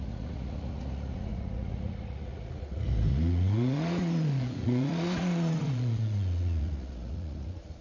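Turbocharged, fuel-injected 660cc four-cylinder engine of a Subaru Sambar kei truck idling steadily, then revved twice, about two and a half seconds in, each rev rising and falling in pitch before settling back toward idle near the end.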